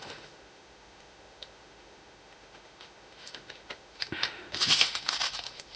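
Small plastic clicks and rattles of diamond-painting resin drills, their plastic sorting tray and a clear plastic bag being handled: a few faint ticks at first, then a busy clatter over the last two seconds or so.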